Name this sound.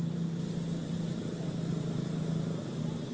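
hum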